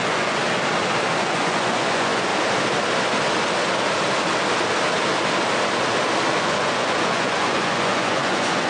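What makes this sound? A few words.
stream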